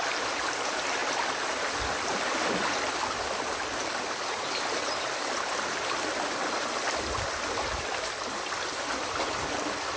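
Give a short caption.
Small river rushing and gurgling through a breached beaver dam, a steady flow of water, with scattered splashes and knocks as the dam's sticks are raked apart.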